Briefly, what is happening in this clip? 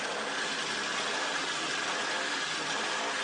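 Turbocharged drift car engine running steadily under the open hood, with a faint steady high whine over the engine noise.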